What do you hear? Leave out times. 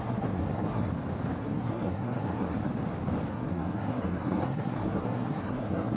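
Harley-Davidson V-twin motorcycle cruising steadily at road speed, its engine and tyre noise mixed with wind rushing over the microphone.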